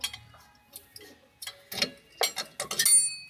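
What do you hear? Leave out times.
Wrench clicking and clinking against the stabilizer link nut and suspension parts while the nut is loosened.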